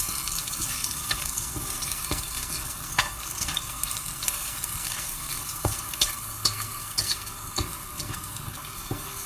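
Garlic sizzling in a little hot oil in a stainless-steel wok, stirred with a metal slotted spatula that clicks and scrapes against the pan now and then. The garlic is frying until it turns lightly brown.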